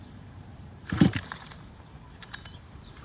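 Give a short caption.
Rovan Baja RC buggy's small two-stroke petrol engine being pull-started on choke.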